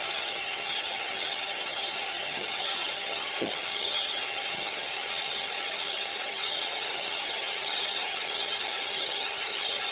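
Electric hand mixer running steadily, its beaters whisking a runny egg mixture in a stainless steel bowl, with a brief knock about three and a half seconds in.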